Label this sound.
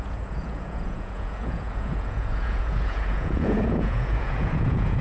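wind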